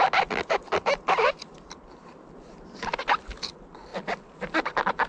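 Knife cutting wild oyster mushrooms off wood: quick rasping, crunching scrapes in two runs, a pause between them about one and a half seconds in.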